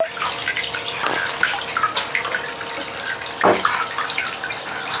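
Bathwater trickling and dripping as a toy spout pours a thin stream into a cup, with small splashes from a child's hands in the tub. One sudden louder hit stands out about two thirds of the way through.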